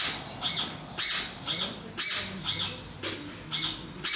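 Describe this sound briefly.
Bird-like chirps and whistling pitch glides from paper-cone sound hats.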